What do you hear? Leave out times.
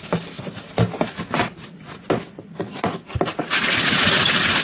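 Hand sanding of Mauser rifle parts: long runs of rasping rubbing strokes, broken by short pauses. Before them come a few sharp knocks as parts are handled, and after them a few faint clicks.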